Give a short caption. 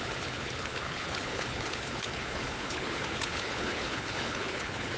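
A quiet steady hiss with a few faint light ticks.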